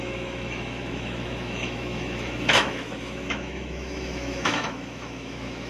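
Hitachi hydraulic excavator's diesel engine running steadily as its arm and bucket work in the mud, with two sharp clanks about two and a half and four and a half seconds in and a lighter one between them.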